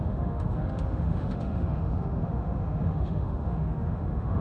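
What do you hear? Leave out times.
Steady cabin noise inside an Airbus A350-900 on approach with flaps extended: a deep, even rumble of airflow and its Rolls-Royce Trent XWB engines.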